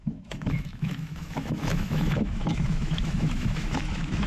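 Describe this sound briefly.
Gusty wind buffeting the microphone.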